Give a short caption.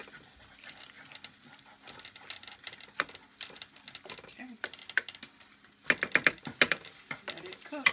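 A spoon stirring thick chili of ground turkey, beans and tomatoes in a slow cooker's black crock.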